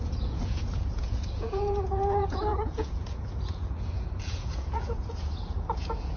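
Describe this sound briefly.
Hens clucking as they forage, in short soft calls.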